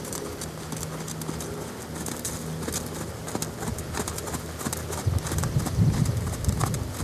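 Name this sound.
horse hooves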